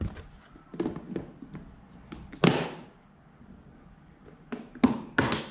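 Lid of a clear polypropylene clip-lock storage container set on and its plastic latches snapped shut, sealing an acetone vapour-smoothing bath: a string of sharp plastic clicks and knocks, the loudest about two and a half seconds in and two close together near the end.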